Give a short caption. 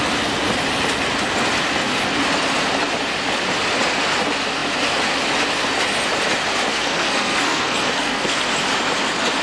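RENFE 321-series diesel locomotive hauling a grain train of hopper wagons past at close range.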